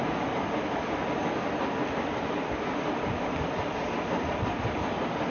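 A steady, even background noise with no speech.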